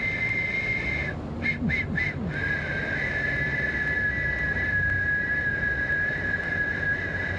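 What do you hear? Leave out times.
A man whistling one long, high, steady note into a telephone handset.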